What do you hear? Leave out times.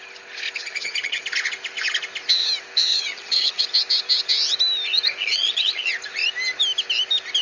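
Many small caged songbirds chirping and singing at once, a dense chorus of quick overlapping high chirps and trills with a few brief lulls.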